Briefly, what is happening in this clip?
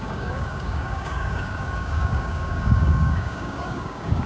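Outdoor walking ambience: indistinct voices of passers-by.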